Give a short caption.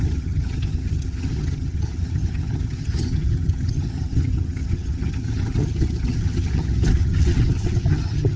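Mountain bike being ridden over rough trail, heard through a bike- or body-mounted action camera: an uneven low rumble with scattered knocks and clatter from the bike over the ground.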